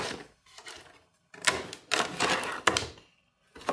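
A cardboard box being opened by hand: packing tape pulled off the top seam and the flaps folded back, in several short bursts of scraping and tearing.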